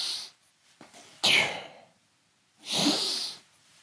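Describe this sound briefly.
Forceful breathing during weight-belt swings done kettlebell style.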